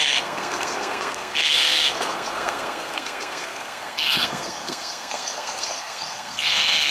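White-cheeked starling giving harsh, grating calls with a lizard held in its bill: four calls about two seconds apart, each roughly half a second long, the third one shorter.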